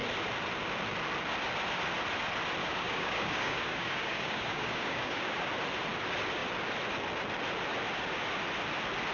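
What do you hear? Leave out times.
Shipboard anti-aircraft guns firing without pause, the shots merging into one loud, steady din with no separate reports standing out.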